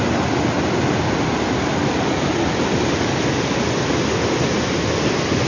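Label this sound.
waterfall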